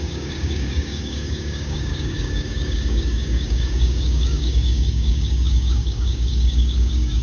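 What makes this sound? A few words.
diesel locomotive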